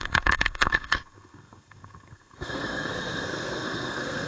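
A quick run of sharp knocks in the first second, then after a short lull a steady hissing rush with faint whistle-like tones starts suddenly, about halfway through, and holds.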